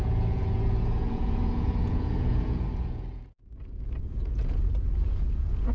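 4x4 off-road vehicle's engine running steadily while driving, heard from inside the cab. A little over halfway through the sound cuts out for an instant, then returns as a rougher, noisier low rumble.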